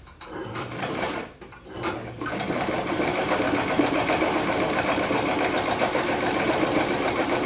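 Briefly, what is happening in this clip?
Vintage White electric sewing machine stitching in free-motion quilting through leather, the needle going up and down rapidly.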